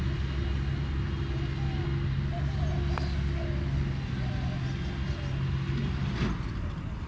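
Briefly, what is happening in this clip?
A steady low mechanical hum runs throughout.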